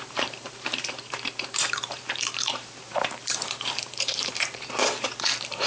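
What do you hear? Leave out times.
Close-miked chewing of crispy glazed Korean fried chicken bites (dakgangjeong), with many irregular crunches.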